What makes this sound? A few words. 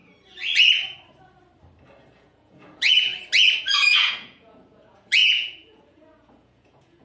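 cockatiel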